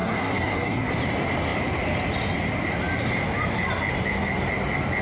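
Evening outdoor ambience: a low steady rumble with a thin, high chirping that pulses regularly at about three a second, becoming clearer partway through.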